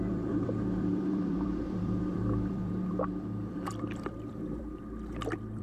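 A watercraft engine idling with a steady low hum that pulses slightly, with a few short sharp clicks about three, four and five and a half seconds in.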